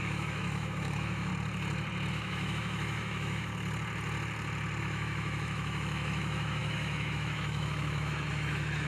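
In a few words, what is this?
tractor engine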